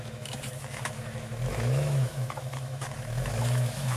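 Jeep Grand Cherokee engine working under load while crawling off-road, revving up and dropping back twice: once about two seconds in and again near the end.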